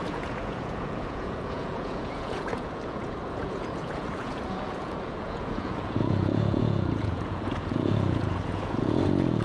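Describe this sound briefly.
Sea washing against shoreline rocks, with wind on the microphone: a steady rushing noise.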